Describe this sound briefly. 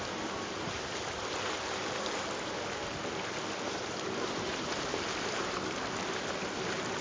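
Motor yachts running past on the water: a low engine drone and the wash of their wakes under steady wind rumble on the microphone.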